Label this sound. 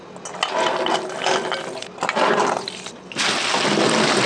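deep fryer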